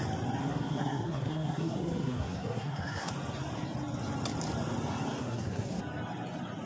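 Steady rumble of motor traffic with engines running, and two sharp clicks about a second apart in the middle.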